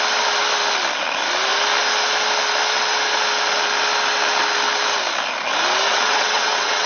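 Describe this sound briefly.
Harbor Freight Portland electric chainsaw cutting down through a fallen pecan limb from the top, finishing a limb already cut from below. The motor runs steadily with the chain cutting through wood.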